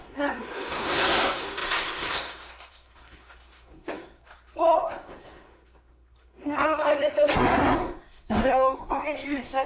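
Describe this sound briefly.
Cardboard box flaps and plastic parts bags rustling and knocking as a large LEGO set box is opened and emptied.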